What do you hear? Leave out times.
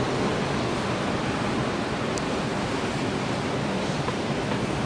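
Steady, even roar of a Boeing 777-222's jet engines heard from afar as the airliner rolls out on the runway after landing.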